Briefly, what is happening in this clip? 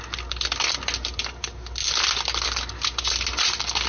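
Foil-lined cracker wrapper being crinkled and torn open by hand.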